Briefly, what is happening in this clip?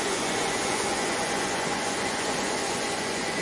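Industrial bubble washing machine for vegetables running: a steady, loud rushing noise with a thin, steady high whine.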